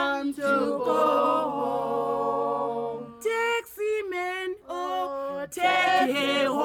outside the Hall, Matshobana, Bulawayo, Zimbabwe - We are so happy to see you...
two good-bye songs : “we are so happy to see you…” and
“taxi man, take me home…!”
You can find the entire list of recordings from that day archived here: